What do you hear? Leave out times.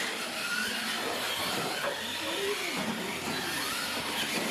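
Losi LMT radio-controlled monster truck's brushless electric drivetrain whining as it drives, mixed with the hiss of its tyres on concrete, varying in pitch with speed.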